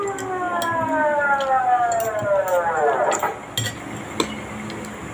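A siren winding down, its wail falling steadily in pitch and dying away about three seconds in. Spoons and forks clink against plates throughout.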